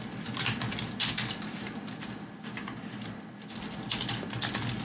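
Computer keyboard being typed on: scattered faint keystrokes, then a quicker run of keys near the end.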